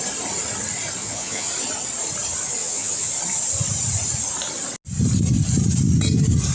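Steady hiss, then after an abrupt cut a louder low rumble and a single light clink of a steel ladle against a steel bowl.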